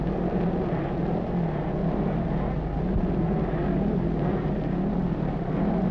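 Steady drone of motorcycle racing engines on an old newsreel soundtrack.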